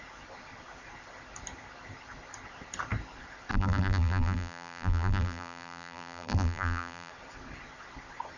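Computer keyboard typing in three short bursts of keystrokes about three and a half, five, and six and a half seconds in, with a few faint mouse clicks before them.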